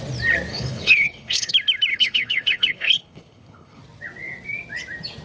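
A bulbul of the kind kept in Indonesia as the kapas tembak sings a fast run of about a dozen quick down-slurred notes lasting about a second and a half, then after a short pause gives a few short rising whistles.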